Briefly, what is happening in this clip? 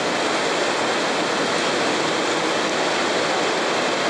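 A steady, even hiss that runs without a break or change in rhythm.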